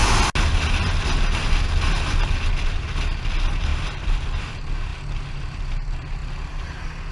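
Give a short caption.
Loud, steady road and wind noise from a moving vehicle.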